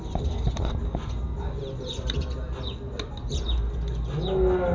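Small birds chirping again and again, over a low steady rumble on the microphone, with a few sharp clicks in the first second.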